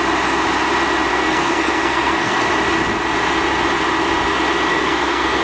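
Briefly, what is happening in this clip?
Heavy vehicle diesel engine running loudly at steady revs, with a steady high whine over it. It starts and stops abruptly.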